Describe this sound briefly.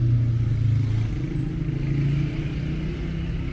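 City street traffic.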